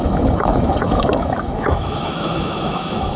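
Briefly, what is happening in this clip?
Underwater ambience picked up by a diver's camera.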